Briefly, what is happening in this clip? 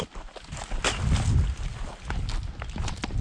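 Footsteps on dry, stony ground and brushing through pine scrub, irregular scuffs and crackles.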